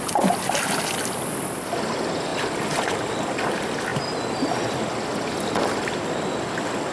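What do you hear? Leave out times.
Shallow stream running over stones, with sharp splashes and knocks now and then as river stones are lifted and set down in the water.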